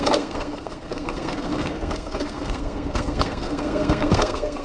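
Giant Fathom 2 hardtail mountain bike descending a rough trail: tyres rolling over dirt and rocks, with frequent sharp knocks and rattles from the bike over bumps and a steady buzzing tone that comes and goes.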